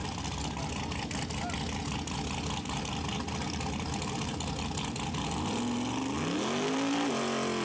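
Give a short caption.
Fourth-generation Chevrolet Camaro drag car's engine running at a steady idle.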